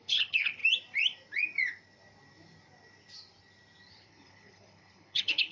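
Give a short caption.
Cucak ijo (green leafbird) singing in loud bursts of rapid, varied chirps and whistled notes.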